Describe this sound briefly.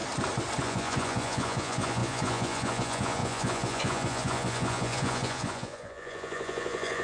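Scale model showman's steam traction engine running.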